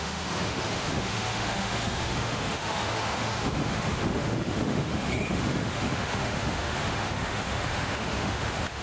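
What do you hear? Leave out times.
Wind buffeting the microphone over passing road traffic.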